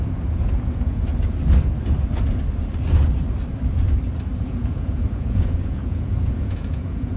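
Inside a coach bus on the move: steady low rumble of engine and road noise, with a few faint clicks and rattles.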